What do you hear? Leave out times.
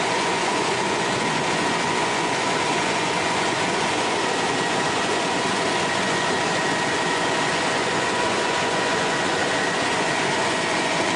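Bell 206L4 LongRanger helicopter in cruise flight, heard inside the cockpit: a steady rush of turbine and rotor noise with a constant high whine over it.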